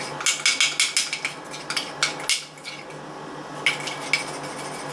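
A spoon clinking against the side of a small bowl while stirring food dye into powdered-sugar icing. A quick run of clinks comes in the first half, then a pause and two more clinks about four seconds in.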